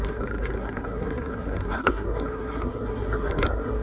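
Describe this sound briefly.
Bicycle riding along a path.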